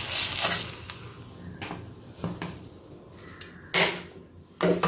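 Spatula scraping a cooked dosa off a hot dosa tawa, fading in the first second. About four seconds in, a sharp clatter of the spatula against the plate as the dosa is put down, with another knock shortly before the end.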